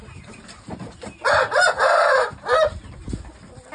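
A rooster crowing once, starting about one and a half seconds in and lasting just over a second.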